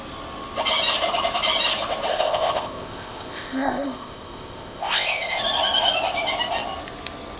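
A young baby's two drawn-out, high-pitched vocal sounds, each about two seconds long, a few seconds apart.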